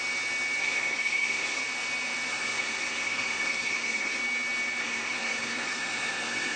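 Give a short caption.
Homemade CNC router at work: its Roto-Zip rotary-tool spindle runs steadily as the bit cuts a sheet.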